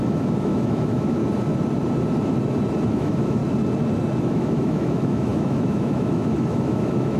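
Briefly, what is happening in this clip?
Steady jet aircraft cabin noise heard from inside the airborne filming aircraft: a constant deep engine and airflow drone with a faint high whine.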